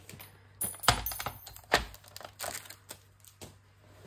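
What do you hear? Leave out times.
Scattered knocks and light clatter of a paper trimmer being handled and set down on a cutting mat.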